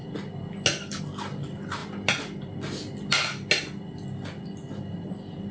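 Metal spoon and fork clinking and scraping against a ceramic plate while serving salad: a handful of separate clinks and scrapes, most of them between about a half and three and a half seconds in.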